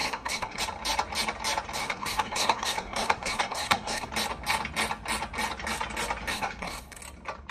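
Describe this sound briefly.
Ratcheting ring spanner clicking in quick, even strokes as a nylock nut is wound onto a bolt.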